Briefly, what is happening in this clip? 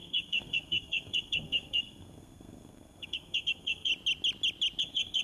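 Duckling peeping.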